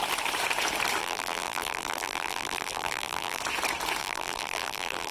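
A large crowd of schoolchildren applauding steadily, with many hands clapping at once.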